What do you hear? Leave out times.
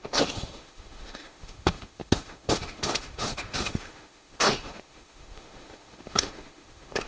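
Steel shovel scooping dry, crumbly clay soil and tipping it into a hole.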